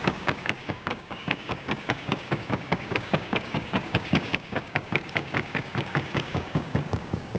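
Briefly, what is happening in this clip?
Rapid, even hoofbeats of a Colombian paso fino horse in its four-beat gait.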